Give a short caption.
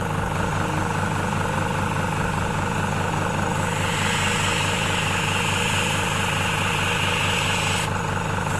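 Small air compressor running with a steady hum while an airbrush hisses in spells.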